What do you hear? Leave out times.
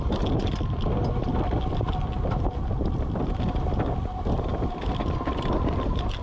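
Aniioki A8 Pro Max e-bike ridden on a bumpy grass path under pedal assist: steady rumble of wind on the microphone and tyres on the ground, a faint steady whine from the electric motor, and frequent small clicks and rattles from the bike.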